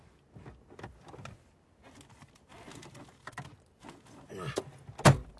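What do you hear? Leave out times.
Small handling sounds inside a car: rustling, light knocks and clicks at uneven intervals.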